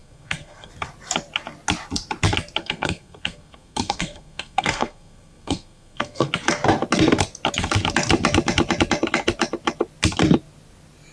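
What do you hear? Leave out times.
Irregular clicking from a wired computer mouse and a mechanical keyboard: single clicks and quick runs.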